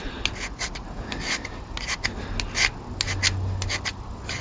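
Disposable craft knife scraping and shaving the bark off a dry, seasoned elder stick, in quick irregular short strokes, about three a second.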